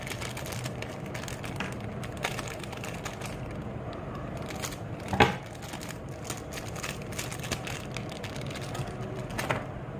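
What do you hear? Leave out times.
Clear plastic wrapper of a tube of Center Fruit ball-shaped gum crinkling as it is handled and opened.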